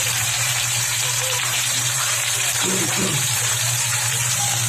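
Skin-on fish pieces shallow-frying in hot oil in a pan: a steady sizzle with fine spattering crackles.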